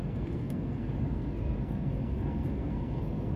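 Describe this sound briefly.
Airbus A320 cabin noise on approach to landing: a steady low rumble of the engines and rushing air, heard from inside the passenger cabin.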